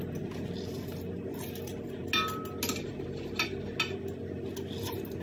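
Metal hand-held lemon squeezer clinking lightly against the rim of a stainless-steel blender jar as a lemon is pressed: a few sharp clinks, the strongest about two seconds in, over a steady low hum.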